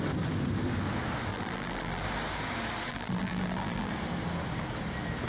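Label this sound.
traffic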